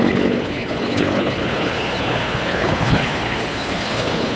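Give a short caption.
Distant jet airliner approaching to land.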